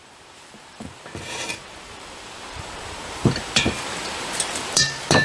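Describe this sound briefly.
Repeated sharp metallic taps with a short ringing note: a long metal rod knocking against the broken wooden stub inside a steel shovel socket to drive it out. A quick run of about nine taps, a pause with faint scraping.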